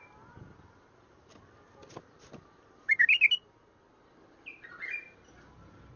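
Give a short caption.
White-eared bulbul (Iraqi bulbul) singing.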